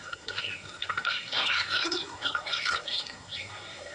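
Milk being poured from a bowl over cut fruit in a glass serving dish: faint, light splashing and dripping.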